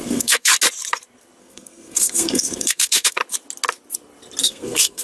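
A small home-made dimmer box of pine and MDF being handled and pressed by hand, giving three runs of sharp clicks and small knocks with a little rubbing.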